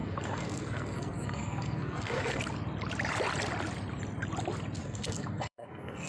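Steady rushing noise of shallow seawater and wind, with a few faint clicks from handling the fishing rod and lure. The sound drops out briefly about five and a half seconds in.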